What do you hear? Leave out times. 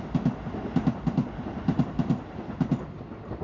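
Japanese railway level-crossing warning bell ringing steadily.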